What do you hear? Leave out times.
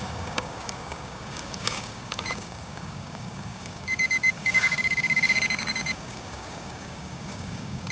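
Garrett handheld pinpointer beeping in quick pulses as its tip is pushed through loose soil, the rapid beeping signalling a metal target close by. The beeping comes in bursts.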